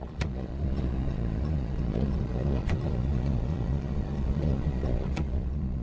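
Ram 5500 trash truck driving on a snow-covered road: a steady rumble of engine and tyres, with three sharp ticks at even intervals.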